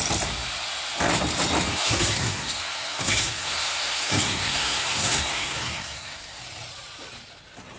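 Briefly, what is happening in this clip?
Corded hammer drill boring into a masonry block wall, running in repeated bursts with short pauses between them.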